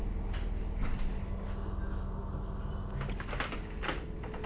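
Irizar i2e battery-electric bus standing with a steady hum from its running equipment. About three seconds in comes a quick run of clicks and rattles.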